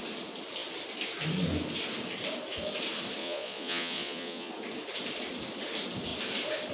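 Running water splashing steadily.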